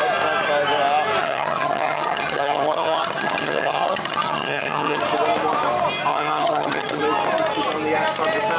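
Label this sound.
paintball gun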